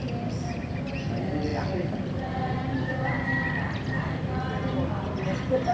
Trương Định, Châu Phú B, Châu Đốc, An Giang, Vietnam - Châu Đốc, Vietnam 01/2020
Châu Đốc soundscapes - chanting, swift farm, street sound, neighbors talking, laughing ** I was told that the old lady next door died, and these chants are part of ritual (catholic) after 100 days of mourning .... this is my personal favorite sound recording up to date, I was waiting for a moment on my recent trip to Vietnam, though it will be more nature like, but this one exceeded my expectations, please enjoy ...
Châu Đốc, Tỉnh An Giang, Việt Nam, 26 January 2020